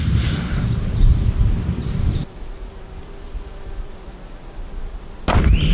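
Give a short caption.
High-pitched insect call.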